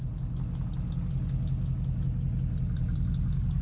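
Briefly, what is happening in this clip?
Chevrolet squarebody truck's engine running, heard low behind the truck at the exhaust.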